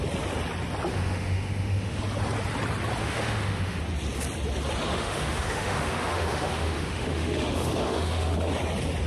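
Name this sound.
wind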